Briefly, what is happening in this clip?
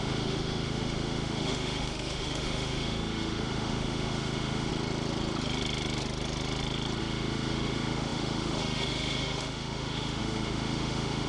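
Off-road Yazoo riding lawn mower's small engine running steadily as it is driven over grass, its note shifting a few times.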